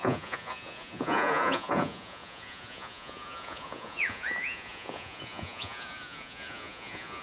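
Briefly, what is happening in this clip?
Birds chirping with short, quick rising calls, mixed with a string of knocks and clunks from wooden gear being handled and packed into a canoe.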